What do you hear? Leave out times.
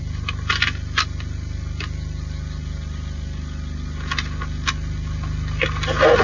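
Hands handling paper and small objects at a desk: scattered small taps and paper rustles.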